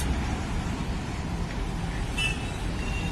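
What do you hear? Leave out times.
Steady low rumble of road traffic.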